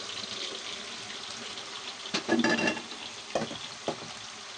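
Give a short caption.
Sliced onions hitting hot oil in a steel karahi.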